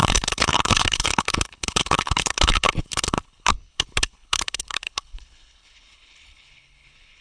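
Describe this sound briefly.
Rain striking close to the microphone: a loud, dense crackle of drops.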